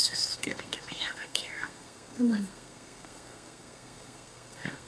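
A person whispering and muttering under their breath for about two seconds, then a short voiced 'mm'-like sound with a falling pitch, and a couple of faint clicks near the end.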